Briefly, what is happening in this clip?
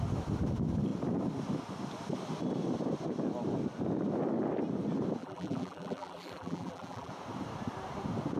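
Indistinct low talk close to the microphone, in uneven bursts, with wind noise on the microphone underneath.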